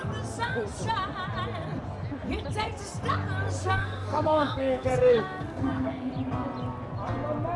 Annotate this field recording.
A woman plays a guitar and sings on a terrace full of people. People heckling at a drunk person trying to take a piss from the docks in front of hundreds of people, eventually applauding him for the effort. Zoom H5 with default X/Y module.